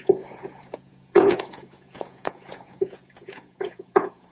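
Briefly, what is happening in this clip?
Scattered light clicks and knocks of a T-handle Torx driver and mounting bolts being worked against a motorcycle radio's aluminium case and the surrounding fairing.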